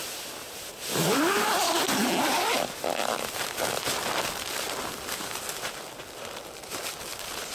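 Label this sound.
tent zipper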